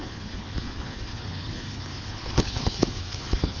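Wind rumbling on a phone microphone by open water, with a few sharp clicks about two and a half to three and a half seconds in.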